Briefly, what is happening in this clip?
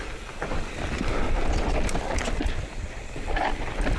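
Mountain bike riding down a rough trail: tyres rolling over rocks and roots, with frequent sharp knocks and rattles from the chain and frame, and wind rumbling on the microphone.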